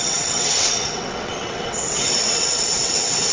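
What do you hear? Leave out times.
Freightliner Class 66 diesel locomotive hauling a container freight train past, the wagons' wheels squealing in several steady high-pitched tones over a loud rumble of the passing wagons. Before the train arrives, a ticking speeds up and ends in a short rising whine.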